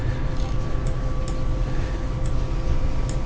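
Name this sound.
computer mouse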